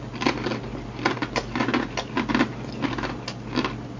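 A person chewing a mouthful of dry, uncooked Korean instant ramen noodles dusted with seasoning powder: faint, irregular crisp crunches, a few a second.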